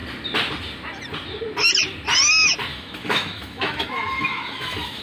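Indian ringneck parakeets calling: two short, loud calls about one and a half seconds in, then a softer call about four and a half seconds in.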